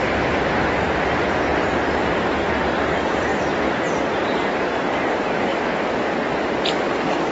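Steady rush of a shallow river flowing over stones, with small birds chirping faintly and high; one short, sharp bird call stands out about seven seconds in.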